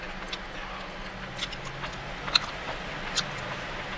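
A person chewing food with soft, scattered mouth clicks, over a steady low hum.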